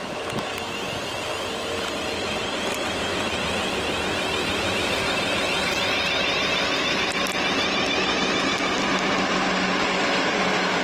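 South Western Railway Class 444 Desiro electric multiple unit running into the platform, its traction motors whining over the rumble of the wheels on the rails, growing steadily louder as it draws near.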